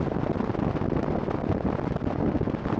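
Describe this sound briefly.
Motorcycle engine and exhaust running steadily at cruising speed, heard through heavy wind buffeting on the microphone, a dense crackling noise without letup.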